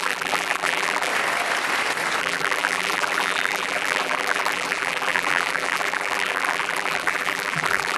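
Audience applauding, a dense steady clapping that holds without a break.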